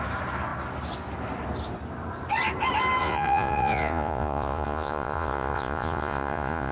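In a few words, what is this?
rooster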